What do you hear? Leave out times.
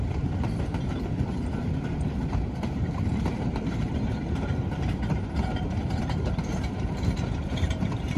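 Narrow-gauge wooden freight cars rolling past on the track, a steady rumble with a continual rattle and clicking of wheels and car bodies.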